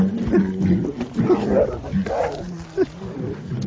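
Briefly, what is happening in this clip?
Lions making low, drawn-out calls at close quarters, one after another.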